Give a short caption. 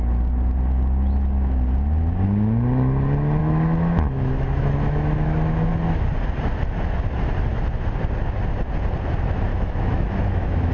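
Audi TT-S's turbocharged four-cylinder engine and exhaust heard from outside the car.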